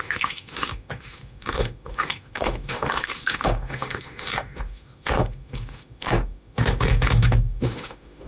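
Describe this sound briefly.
Clear slime being stretched, folded and squished by hand, with a dense, irregular run of sharp wet clicks and pops.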